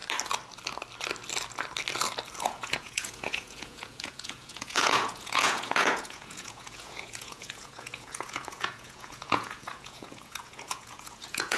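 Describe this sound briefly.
A dog crunching and chewing dried kangaroo ribs: irregular sharp crunches with short pauses between bites.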